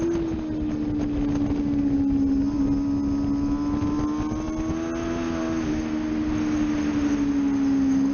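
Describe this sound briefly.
Sport motorcycle engine running hard at high revs at track speed, its note holding fairly steady with a few sudden steps in pitch at gear changes, over steady wind rush on the microphone.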